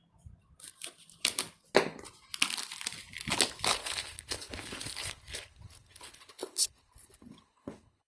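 Plastic shrink-wrap crinkling and tearing as it is pulled off a phone's cardboard retail box, with a couple of sharp snaps about one and a half seconds in. It thins to scattered rustles near the end.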